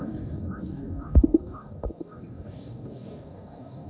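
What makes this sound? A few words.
bird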